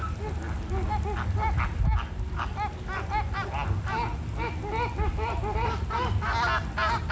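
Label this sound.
flamingo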